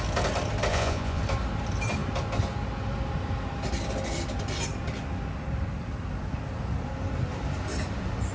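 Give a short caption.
Hyundai 220LC-9S crawler excavator running while it digs and dumps sand: a steady diesel engine rumble with hydraulic work.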